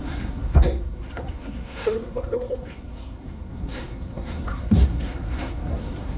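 A few short knocks and clicks, the loudest about half a second in and about four and a half seconds in, with a brief murmur of a voice between them.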